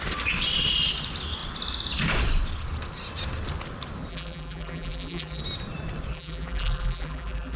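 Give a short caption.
Several songbirds chirping and singing, with repeated short trills and calls. A few sharp clicks and some low thumps come and go underneath.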